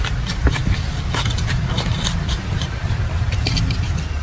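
Metal hand trowel scraping and scooping through dry soil in a plastic plant pot: a run of short, irregular scrapes and ticks over a low steady rumble.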